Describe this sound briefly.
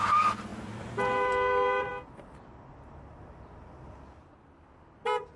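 A loud slap on a car's hood.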